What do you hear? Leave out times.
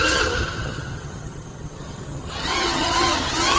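FPV quadcopter's electric motors whining, their pitch rising and falling with throttle, in two surges.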